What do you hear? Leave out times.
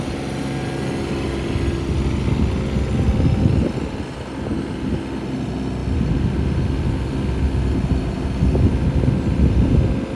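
Bobcat 319 mini excavator's diesel engine running steadily under the operator's control.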